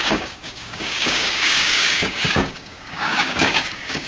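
Cardboard boxes being handled and shifted. A scraping rustle runs for over a second, starting about a second in, among several knocks of cardboard against cardboard.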